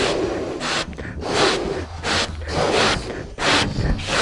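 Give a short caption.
Three people blowing up rubber balloons by mouth: a string of hard breaths, short inhales between longer blows into the balloons, with the air hissing.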